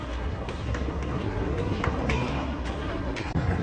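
Steady low rumble of road traffic, with light clicks scattered through it.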